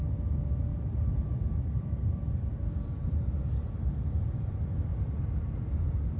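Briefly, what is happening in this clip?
Shanghai maglev train running at about 380 km/h, heard inside the cabin: a loud, steady low rumble with a faint steady whine above it.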